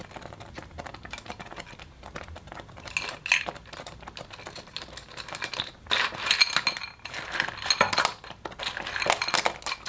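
Thick rice porridge bubbling in a steel pan with a run of small pops. About five and a half seconds in, a louder clatter of clam shells clinking against each other and the bowl begins as the clams are tipped into the pot.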